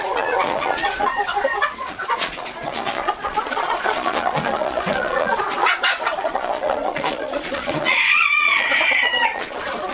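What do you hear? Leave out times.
Flock of Gray Japanese Bantam chickens clucking continuously, with bantam roosters crowing several times over it.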